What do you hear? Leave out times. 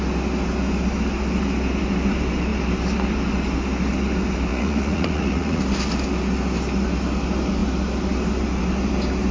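Steady cabin noise inside a Boeing 757-200 taxiing: the jet engines at low thrust and the cabin air hum, with a faint steady tone and a few sharp clicks.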